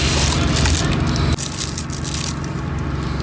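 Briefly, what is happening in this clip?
Stainless steel dishes clinking and scraping as rice is served from a steel container onto a steel plate.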